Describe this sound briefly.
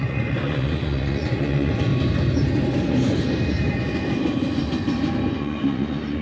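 Double-stack intermodal freight train's well cars rolling past: a steady rumble of steel wheels on rail, with faint thin squealing tones from the wheels over it.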